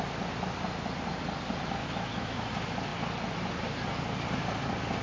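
TU4 narrow-gauge diesel locomotive's engine running steadily as the locomotive creeps forward, a low, even drone.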